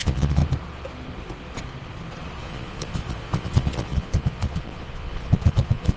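Computer keyboard typing in short bursts of key clicks, with a quieter pause of about two seconds early on between them.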